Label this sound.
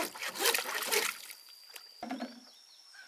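hand saw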